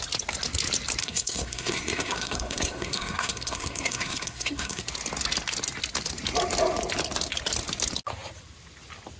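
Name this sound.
snow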